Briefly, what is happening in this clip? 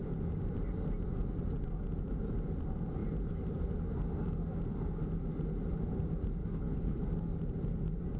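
Steady road and engine noise inside the cabin of a van cruising along a paved road.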